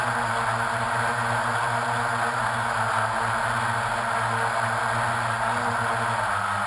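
A drone's motors and propellers running steadily, heard close up through the camera on board: a hum of several tones over a dense whirring hiss, dipping slightly in pitch near the end.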